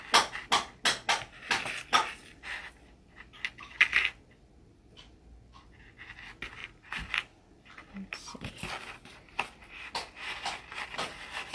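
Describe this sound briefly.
Dagger beads clicking against one another and on a hard tabletop as they are picked up and threaded onto a strand: irregular sharp clicks.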